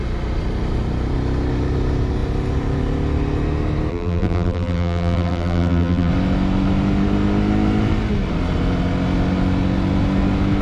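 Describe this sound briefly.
Honda CB300R's single-cylinder engine running under way. It slows.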